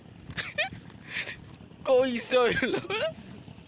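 Loud human laughter, a voice wavering quickly in pitch, from about two seconds in, with breathy gasps before it.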